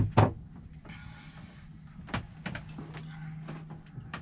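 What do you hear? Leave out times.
Hands handling sensor wiring and tape: scattered rustles, light clicks and knocks, over a faint steady low hum.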